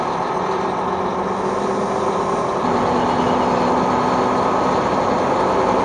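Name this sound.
truck engine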